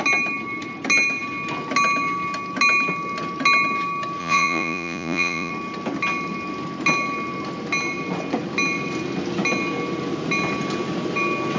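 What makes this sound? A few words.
train bell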